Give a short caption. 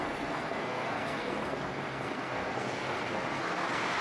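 City street traffic noise.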